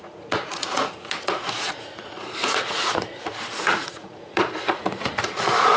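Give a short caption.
Hands handling and opening a cardboard Panini Prime hockey card box: irregular taps, clicks and scrapes of cardboard with short spells of rubbing, as the lid is worked loose.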